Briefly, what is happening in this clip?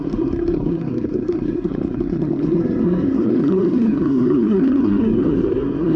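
KTM two-stroke dirt bike engine running under load, its pitch rising and falling as the throttle opens and closes, with some rattle from the bike.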